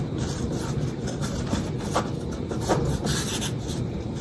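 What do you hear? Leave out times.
Hands rolling a coil of clay back and forth on a board.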